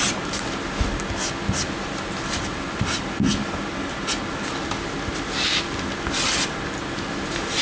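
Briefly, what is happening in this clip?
Marker pen strokes scratching across sketchbook paper.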